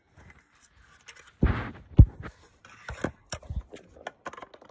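Objects being handled and set down: a brief scuffing rustle, a sharp thump just after two seconds in, then a run of light clicks and taps.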